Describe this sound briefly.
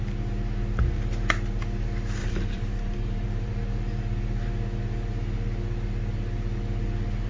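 Steady low electrical hum with several fixed tones, under faint pencil-and-paper sounds.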